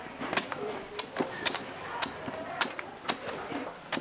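A blade chopping into coconuts: sharp, crisp knocks coming about twice a second at a slightly uneven pace, some seven strikes in all.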